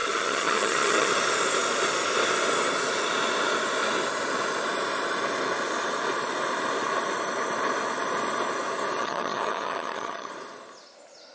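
Gas canister camping stove burning under a pot: a steady burner hiss that dies away about ten and a half seconds in.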